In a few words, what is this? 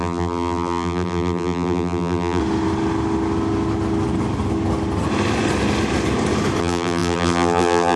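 drag racing car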